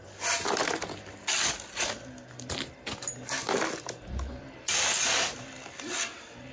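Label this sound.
shovel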